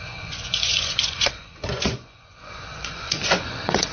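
Handling noise at a workbench: a few sharp clicks and light knocks, with a quick cluster of the loudest near the end.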